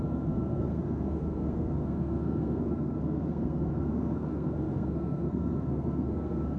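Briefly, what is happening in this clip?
Cabin noise inside a Boeing 737-700 descending on approach: the steady rush of airflow and its CFM56-7B turbofan engines, with a thin constant tone sounding above it.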